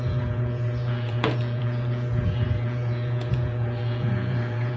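Steady low electrical hum with a few scattered light clicks and taps, one sharper click about one and a half seconds in.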